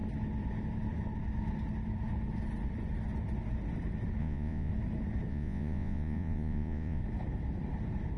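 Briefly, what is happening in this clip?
JR West 221 series electric train running at a steady speed, heard from inside the passenger car: a continuous rumble of wheels on rail with a steady hum that holds its pitch.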